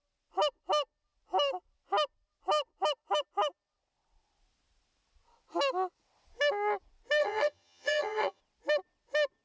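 Goose honking: a run of about ten loud, short honks, a pause of about two seconds, then another run of about ten, some coming in quick pairs.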